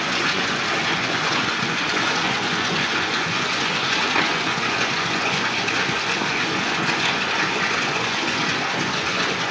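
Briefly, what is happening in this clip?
A motor running steadily, giving an even, unbroken drone, with a few faint brief knocks.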